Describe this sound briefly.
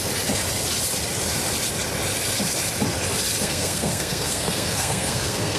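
China Railways QJ class 2-10-2 steam locomotive passing with a train of coal hoppers, giving a steady loud hiss of steam.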